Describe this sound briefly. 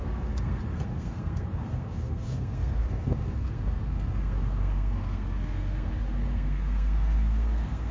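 Ford Focus RS's 2.3-litre turbocharged four-cylinder engine and road noise heard from inside the cabin at low speed.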